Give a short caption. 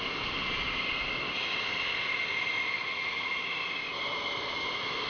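Jet engines of several F-16 fighter jets running at taxi power: a steady high whine over a rushing roar.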